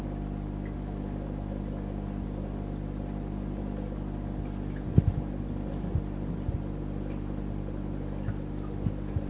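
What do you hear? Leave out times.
Steady electric hum of running marine aquarium pumps, holding several constant low tones.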